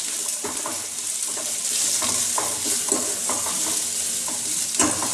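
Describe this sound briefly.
Sliced onions sizzling in hot oil in a steel pan, stirred with a metal spoon that scrapes and clinks against the pan.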